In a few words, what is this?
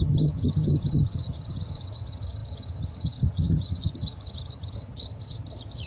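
little grebe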